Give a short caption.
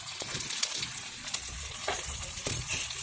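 Spice-coated fish frying in hot oil in a pan, a dense sizzle full of small crackles.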